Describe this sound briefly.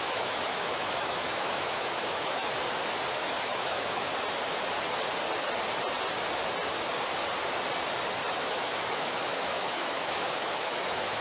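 River water rushing steadily: an even hiss without breaks.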